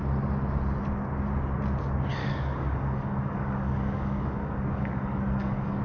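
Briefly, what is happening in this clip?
Outdoor ambience.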